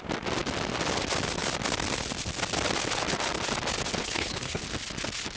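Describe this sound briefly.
Wind buffeting the microphone of a camera on a moving motorcycle, with the bike's engine running underneath.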